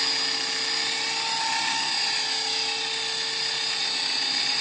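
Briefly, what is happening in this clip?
Small 450-size electric RC helicopter (Belt CPX, T-Rex 450 mod) hovering: a steady high motor-and-rotor whine whose pitch wavers slightly as the throttle and collective are worked.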